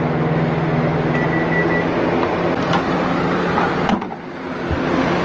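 Hamilton Beach microwave oven humming through the last seconds of its heating cycle, then one long beep about a second in as the timer runs out, after which the hum stops. About two and a half and three and a half seconds in come two clicks as the door is opened, the second a sharp, loud latch pop.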